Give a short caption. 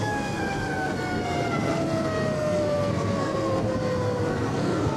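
Fire truck's mechanical siren heard from inside the cab: wound up and held at a steady high pitch.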